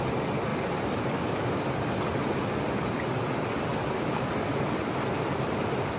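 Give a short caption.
Fast, shallow mountain stream rushing over boulders: a loud, steady wash of white-water noise.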